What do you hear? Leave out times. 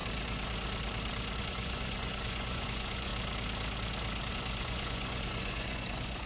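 Scania R truck's diesel engine idling steadily.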